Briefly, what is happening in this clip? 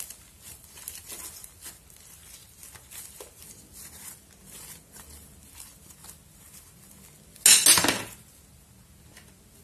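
Thick, grainy cracker slime being kneaded and stretched by hand, giving soft crackles and clicks throughout.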